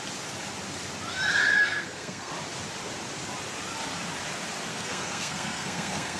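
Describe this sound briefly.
Steady rush of a pool fountain's water falling and splashing, with distant voices and a couple of brief high shouts over it.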